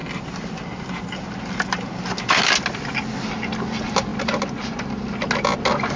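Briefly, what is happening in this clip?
Paper sandwich wrapper crinkling and rustling as a sub is handled.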